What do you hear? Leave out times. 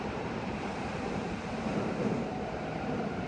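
Subway train running through a tunnel, heard from inside the car: a steady rumble of wheels and tunnel noise.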